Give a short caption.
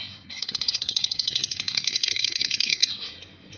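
Caged lovebirds chattering: fast, high, scratchy chirps in quick runs.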